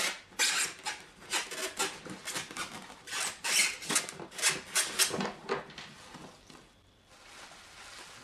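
Plastic bubble wrap crinkling and rustling as it is handled and pulled out of a foam-packed box, in quick runs of crackles that stop about five and a half seconds in.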